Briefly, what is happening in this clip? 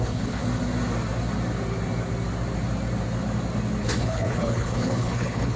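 Hot-drink vending machine running while it fills a paper cup: a steady low mechanical hum.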